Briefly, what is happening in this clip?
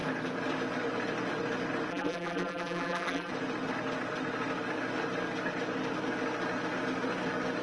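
Atlas/Craftsman metal lathe running steadily in back gear with a constant gear hum, its tool turning down aluminium bar stock.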